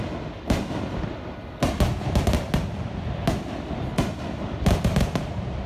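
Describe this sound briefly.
Aerial fireworks going off: a rapid, irregular run of sharp bangs, several coming in quick clusters.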